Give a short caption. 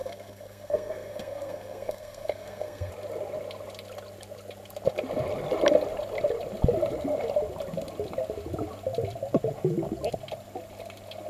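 Muffled underwater water noise heard from a camera held under the sea.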